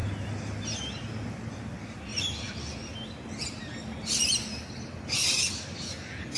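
Wild birds calling in the trees: light chirps at first, then from about halfway a run of four short, harsh calls, over a steady low rumble.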